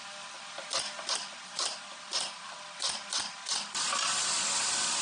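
Pneumatic brad nailer firing nails into a wooden frame: about eight sharp snaps at uneven intervals over four seconds. Then a steady hiss takes over.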